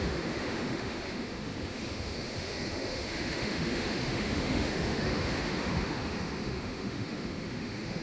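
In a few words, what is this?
ocean waves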